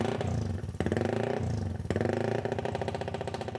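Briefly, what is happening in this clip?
A 150 cc scooter's single-cylinder engine running through an NLK aftermarket exhaust can, revved repeatedly.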